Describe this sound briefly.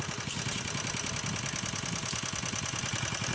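A 1957 Staub PP3B walk-behind tractor's engine running steadily with a rapid knocking beat.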